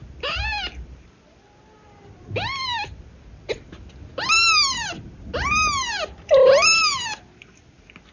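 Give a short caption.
Newborn kitten mewing over and over in short, high-pitched cries that rise and fall, coming in quick runs, with a few shorter, lower mews among them.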